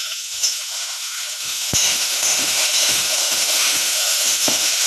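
Brinjal pieces and frozen green peas sizzling in hot oil in an open pressure cooker. About one and a half seconds in, a spatula starts stirring them, knocking and scraping against the pot about twice a second.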